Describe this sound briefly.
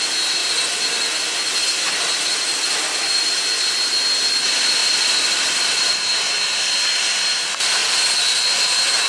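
Union Pacific 844, a 4-8-4 steam locomotive, standing and hissing steam with a thin steady whine.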